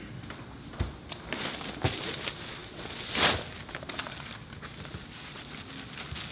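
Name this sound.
coffee grinder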